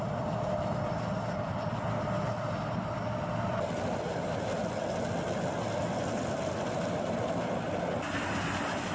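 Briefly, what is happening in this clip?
Combine harvester and tractors running steadily while harvesting corn, engines and harvesting gear giving a loud steady mechanical drone, the sound changing abruptly several times.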